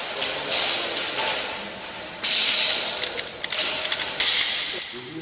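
Hand-operated cable tie tensioning gun ratcheting as it draws a plastic tie tight around white plastic tubing: a run of rasping clicks, loudest from about halfway through.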